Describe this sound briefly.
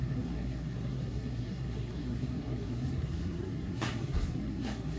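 Convenience-store background: a steady low rumble of the store's ambience.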